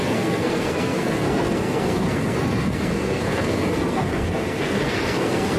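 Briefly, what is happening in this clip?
Diesel-hauled passenger train running steadily, heard from an open carriage window: a continuous rumble of wheels rolling on the rails, led by the General Electric/Caterpillar diesel locomotive A-223.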